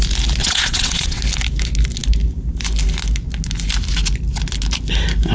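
A foil Donruss Optic trading-card pack, a tamper-resistant wrapper, being torn open and crinkled by hand: a busy run of crackles and rips, loudest about half a second in.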